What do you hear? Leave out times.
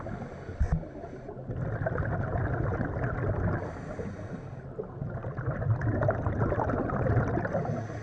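Scuba diver breathing through a regulator underwater.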